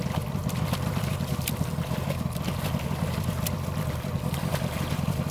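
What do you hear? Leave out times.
Motor of a boat running steadily, a constant low hum that does not change.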